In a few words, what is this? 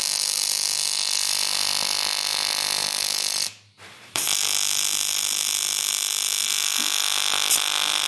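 TIG welder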